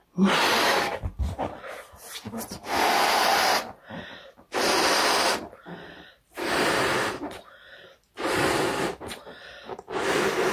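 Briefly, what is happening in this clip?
A person blowing up a latex balloon by mouth.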